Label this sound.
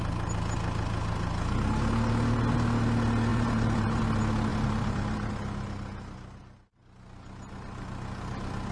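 engine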